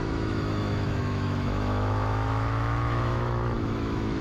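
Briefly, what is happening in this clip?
Honda XR250 Tornado's single-cylinder four-stroke engine heard onboard at speed: first a steady high-revving drone with wind rush on the straight.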